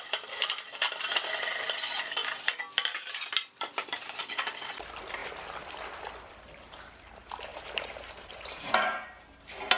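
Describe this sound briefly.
A stiff hand brush scrubbing dirt and rust off the sheet-metal parts of an old vegetable slicer, a dense, rapid scratching.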